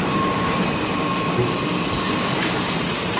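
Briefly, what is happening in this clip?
Automatic bundling and packing machine for toilet rolls and kitchen towels running, with its conveyors: a steady, dense mechanical clatter with a constant whine and now and then a sharper click.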